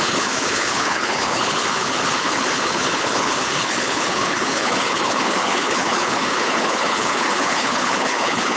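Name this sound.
freight train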